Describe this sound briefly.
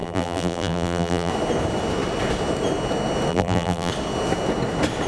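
R42 subway train running steadily along open track, its wheels rumbling and clicking over rail joints, heard from inside the lead car.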